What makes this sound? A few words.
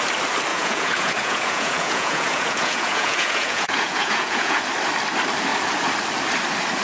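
stream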